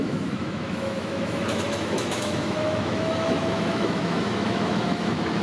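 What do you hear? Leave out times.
Electric trolleybus pulling away over steady road and traffic rumble.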